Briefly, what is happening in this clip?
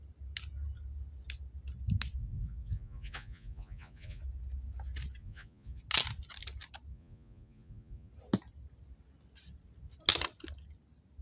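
Irregular crunching and crackling, as of dry leaf litter and twigs being trodden or pushed through, thicker early on and sparser later, over a steady high insect drone.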